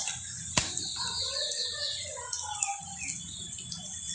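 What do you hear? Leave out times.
Vegetable chops frying in hot oil in a pan, a steady high sizzle, with sharp knocks of a wooden spatula against the pan as the chops are turned.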